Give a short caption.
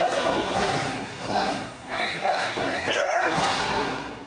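Several thuds of wrestlers' bodies hitting the ring canvas, with raised voices shouting over them.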